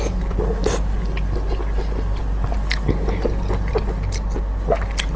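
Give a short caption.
Close-miked biting and chewing of a soft stuffed intestine sausage dipped in chili sauce, in scattered clusters of bites over a steady low hum.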